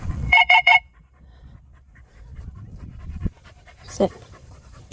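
Dog panting, with three quick identical high beeps about half a second in. A woman's voice says "good girl" near the end.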